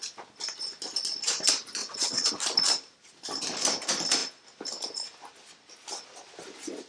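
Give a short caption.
Cotton canvas tool bag shaken and rubbed by hand to work loose debris out of its bottom: a dense rustling and scraping of cloth.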